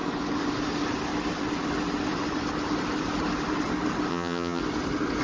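Steady driving noise of a road vehicle heard from inside the cabin: an even road and engine hum with one constant low drone.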